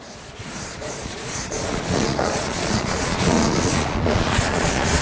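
A hand sanding block with 240-grit paper is stroked back and forth over a grey-primed steel truck fender dusted with dry guide coat. It makes a dry, rhythmic rasp of several strokes a second that starts softly and grows louder over the first second or two. This is block sanding to straighten the panel, cutting the guide coat down to show the low spots.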